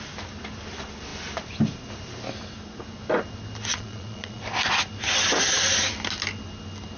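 A scraper dragged once across a metal nail-stamping plate to wipe off the excess black polish, a scrape lasting about a second, a little past halfway. Light taps and clicks come before and after it.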